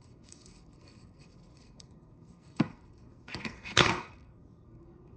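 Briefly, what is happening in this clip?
Dry, dead houseplant leaf crackling faintly as fingers handle it.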